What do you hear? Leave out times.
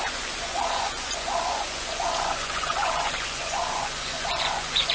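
Wild birds calling.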